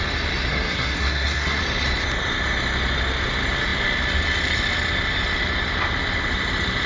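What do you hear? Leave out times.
Steady outdoor machinery and traffic noise at a construction site, with a constant high-pitched whine and wind rumbling on the microphone.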